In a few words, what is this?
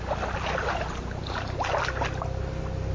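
water splashing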